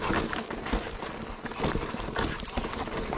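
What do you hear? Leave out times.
Enduro mountain bike riding down a rough trail: tyres rolling over dirt and rocks, with the bike clattering and rattling over the bumps in a dense run of knocks.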